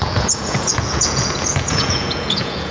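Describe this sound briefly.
Basketballs bouncing on a hardwood gym floor in a run of sharp knocks, with many short high sneaker squeaks as players cut and stop, and players' voices calling out.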